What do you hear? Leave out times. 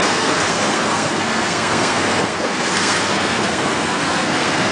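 Wind buffeting the microphone over churning water from the stern wash of a passing 1967 Great Lakes bulk freighter.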